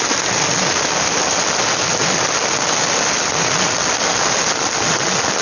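Steady rain falling on an umbrella held over the microphone, an even hiss with no break.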